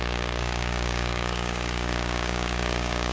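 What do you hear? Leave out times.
Steady low electrical hum with a stack of buzzing overtones over a constant hiss: mains hum and tape hiss on the soundtrack of an old analog video recording, unchanging throughout.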